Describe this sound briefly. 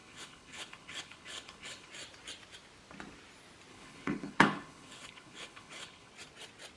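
Stripping knife hand-stripping a West Highland White Terrier's wiry coat: a steady run of short, quick scratchy strokes as tufts of dead hair are pulled out, broken by a few louder sharp knocks.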